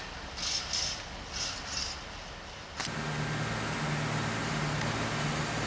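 Class 175 diesel multiple unit drawing into a platform, its underfloor diesel engines running with a steady low drone that starts suddenly about halfway through. Before that, only faint scattered outdoor noise.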